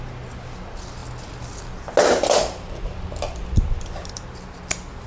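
Handling noise from arranging gold-sprayed leaves and stems in the orchid pot: two sharp crackling rustles in quick succession about one and a half seconds in, then softer clicks and rustling, a dull low knock, and one last sharp click near the end.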